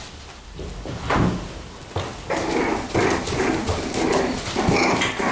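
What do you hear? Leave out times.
Six-week-old bulldog puppies playing.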